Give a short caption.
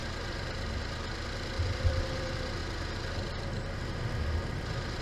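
Car driving along a snow-covered road, heard from inside the cabin: a steady hum of engine and tyres.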